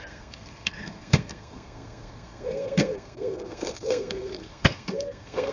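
A pigeon cooing in a series of short, repeated calls from about two and a half seconds in. A few sharp knocks from a plastic water bottle hitting the ground as it is flipped, the loudest about four and a half seconds in.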